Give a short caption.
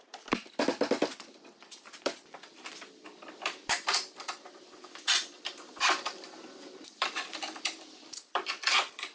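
Workshop tool sounds.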